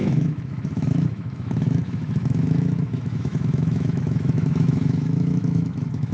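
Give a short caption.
Trail-modified automatic scooter engine running and revving up and down as the bike rides a rough dirt trail, with rattling and knocking from the bike over the bumps.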